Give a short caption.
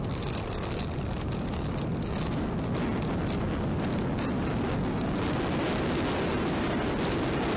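Steady rush of wind on the microphone mixed with road and engine noise from a motorbike riding at speed.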